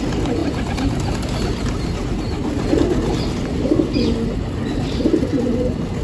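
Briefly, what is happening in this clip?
A flock of feral pigeons cooing continuously, many low calls overlapping.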